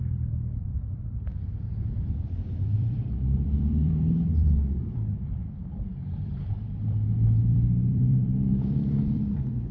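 Low hum of a motor engine, growing louder twice, about three and a half seconds in and again around seven and a half to nine and a half seconds in, over a steady low rumble.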